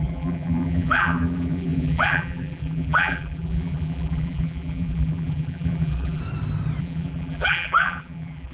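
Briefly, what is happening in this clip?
A small dog barking about a dozen times.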